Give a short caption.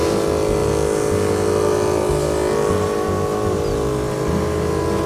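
Motorized backpack sprayer running with a steady hum while its wand sprays a mist of pesticide over chili plants.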